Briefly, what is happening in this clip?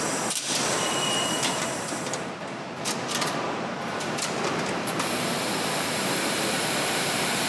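Multi-spindle automated nutrunner tightening all the cylinder head bolts of an LS7 V8 at once.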